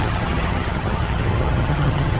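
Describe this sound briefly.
Tractor engine running steadily while pulling a manure tanker, heard inside the cab: a constant low hum under a broad rush of noise.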